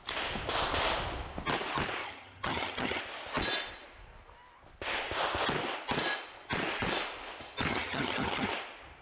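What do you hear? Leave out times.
Semi-automatic pistol with a red-dot sight fired rapidly during a practical-shooting stage: many sharp shots, mostly in quick pairs on each target, in strings with short breaks between them.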